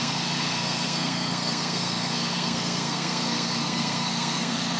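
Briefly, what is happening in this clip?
Tru-Cut HS-70 bandmill's engine running at a steady speed.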